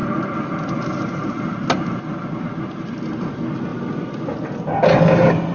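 Steady hum of a running Expert Grill pellet grill with its lid open, with a single click about one and a half seconds in and two short, louder clatters near the end.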